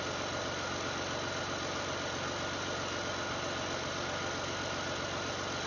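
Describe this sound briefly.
2011 Cummins QSB6.7 inline-six turbo diesel running steadily at idle, with no change in engine speed.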